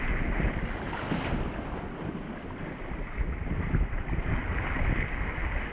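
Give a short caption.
Heavy wind buffeting the microphone while choppy sea splashes and hisses against the hulls of a Hobie Tandem Island sailing kayak moving fast through rough water.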